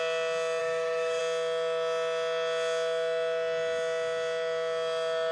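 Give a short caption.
Federal Signal Model 7T outdoor warning siren sounding the steady Alert signal: a loud, unwavering two-note chord held at full pitch, as used for siren tests and tornado warnings.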